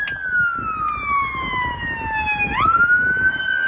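Police car siren wailing: a long tone slides slowly down in pitch, sweeps quickly back up about three seconds in, and starts climbing again, over a low rumble.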